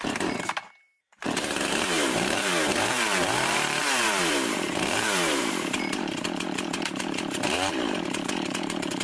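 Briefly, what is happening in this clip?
Chainsaw revving up and down over and over.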